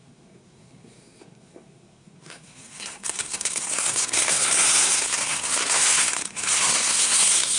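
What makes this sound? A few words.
food wrapper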